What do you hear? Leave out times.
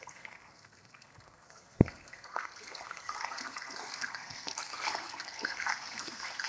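Floodwater trickling and lapping around someone wading through it.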